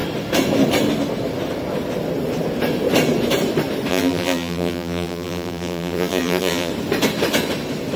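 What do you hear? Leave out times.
Passenger coaches hauled by a ZSSK class 383 Siemens Vectron electric locomotive roll past at low speed, with a steady rumble and irregular clacks of the wheels over rail joints and points.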